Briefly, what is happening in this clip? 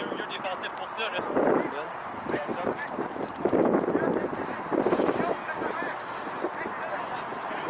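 Indistinct shouts and voices of players and spectators carrying across an outdoor soccer field.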